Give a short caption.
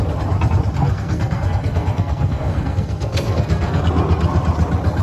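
An engine running steadily with a low, even rumble.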